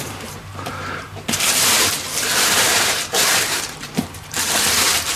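A clear plastic bag crinkling and rustling in several bursts, starting about one and a half seconds in, as hands pull it down off the sides of a portable speaker.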